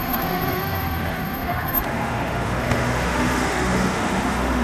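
Slow street traffic: cars and pickup trucks passing at low speed with their engines running steadily, and a few short clicks.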